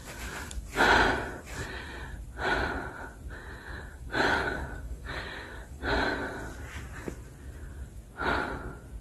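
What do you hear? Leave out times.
A person breathing hard.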